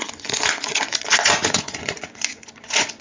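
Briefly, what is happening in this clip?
Wrapper of a football trading-card pack crinkling as it is torn open by hand, in irregular crackles.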